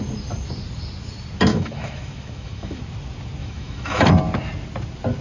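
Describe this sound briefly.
Irregular metal knocks and clunks from a new front coil-spring strut assembly of a BMW X5 (E53) being handled and fitted into place by hand.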